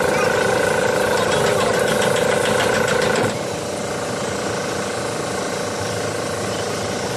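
Compressed-air paint spray gun at work over a running machine: a steady engine-like hum with rapid knocking that cuts off abruptly about three seconds in, leaving a steadier, quieter hiss of the spray.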